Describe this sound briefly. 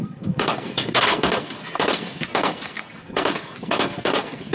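Gunshots.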